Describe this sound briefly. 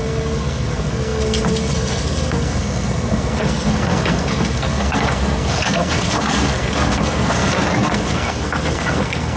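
Hydraulic excavator's diesel engine running steadily while its bucket breaks up a building.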